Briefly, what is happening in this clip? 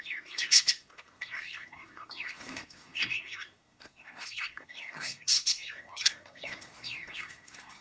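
Green-cheeked conure chirping and squawking: a long run of short, rapid calls with brief pauses between bursts.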